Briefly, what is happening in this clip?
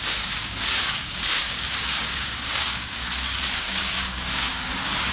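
Dry fallen leaves rustling and crunching under the footsteps of a walker and a large dog, in quick uneven pulses.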